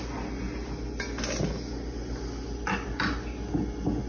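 A few light clicks and knocks of kitchen utensils and bowls being handled, over a faint steady room hum.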